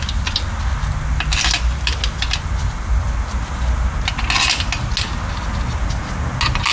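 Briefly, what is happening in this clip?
Steel bolts clinking against each other and into their holes in the intake plenum as they are handled and dropped in by hand: several sharp metallic clinks at irregular intervals over a steady low hum.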